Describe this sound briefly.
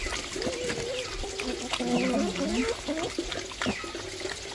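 A dog lapping liquid from a metal bowl.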